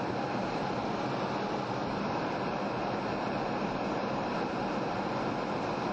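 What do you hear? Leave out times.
A MiG-29UB's twin Klimov RD-33 turbofan engines running at high power in the climb, a loud, steady rush of engine and airflow noise.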